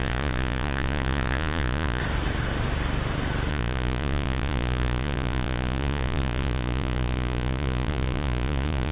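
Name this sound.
river rapids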